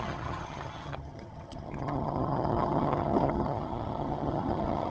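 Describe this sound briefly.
Longboard wheels rolling over asphalt: a steady coarse rumble, with wind on the microphone.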